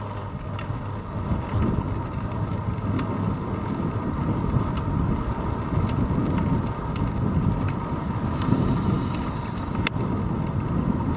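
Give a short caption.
Wind rumble and road noise on a handlebar-mounted GoPro while a bicycle rolls along an asphalt street.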